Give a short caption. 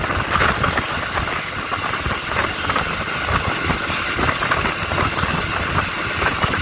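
Motorcycle riding along, its engine running under wind rushing over the microphone.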